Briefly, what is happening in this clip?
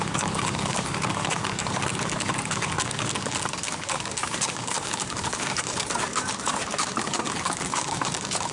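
Hooves of several gaited horses clip-clopping rapidly on asphalt as they singlefoot along a paved road, a dense run of overlapping hoofbeats, with a steady low hum underneath.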